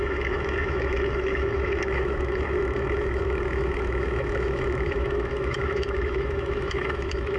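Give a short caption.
Steady wind rush on the microphone of a bicycle-mounted camera while riding, with a constant hum running under it.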